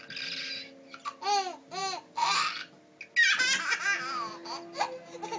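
Baby laughing hard in breathy, gasping bursts, with two short high-pitched squeals about a second in and the loudest fit of laughter about three seconds in.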